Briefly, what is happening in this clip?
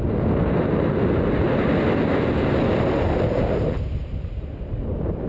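Wind rushing over an action camera's microphone during a tandem paraglider flight.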